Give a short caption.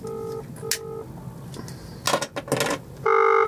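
UK telephone ringing tone heard through a phone's loudspeaker.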